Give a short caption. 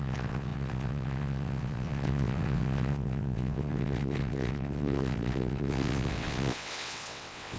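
Pickup truck engine hum and road noise heard from inside the cab while driving.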